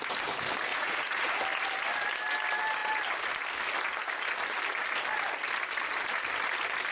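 A crowd applauding, dense steady clapping that starts just after the title card appears.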